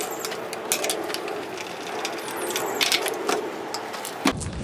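A dirty Stihl chainsaw being cleaned on a metal-topped workbench: a steady hissing, scrubbing noise with scattered clicks and knocks.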